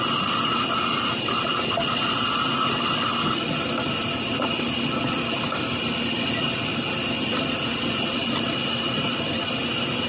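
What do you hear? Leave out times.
Kitchen tap running steadily into a stainless steel sink, with a few light clicks and knocks as baby bottles and parts are handled under the stream.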